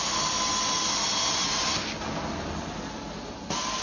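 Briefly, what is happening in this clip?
Carpet extraction wand spraying hot water and vacuuming it back up out of the carpet: a steady loud hiss with a thin whistle.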